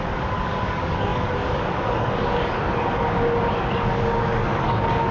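Steady rumble of distant traffic, growing slightly louder, with a faint steady whine running through it.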